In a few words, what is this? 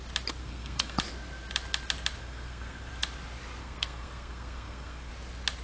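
computer mouse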